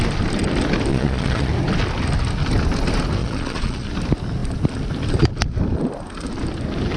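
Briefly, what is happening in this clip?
Wind buffeting a helmet or chest-mounted GoPro's microphone at downhill speed, mixed with a mountain bike's tyres and frame rattling over a rough, rocky trail, with frequent small knocks.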